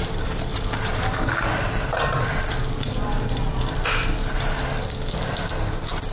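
Butter faintly sizzling and crackling in a hot pan on the stove, with scattered small ticks and a faint steady hum underneath.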